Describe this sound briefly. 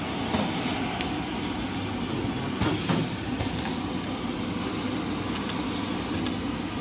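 Steady running noise of an automatic L-type shrink wrap machine's heat-shrink tunnel and roller conveyor, with a few light knocks as the wrapped tape rolls are handled on the rollers.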